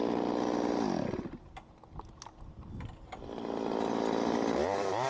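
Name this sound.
chainsaw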